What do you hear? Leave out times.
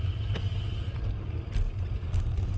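Steady low rumble of riding a bicycle along a path: tyre and wind noise on the camera's microphone.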